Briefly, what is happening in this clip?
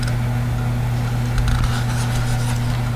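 Paper pages of a hardcover picture book handled and turned by hand: faint rustling.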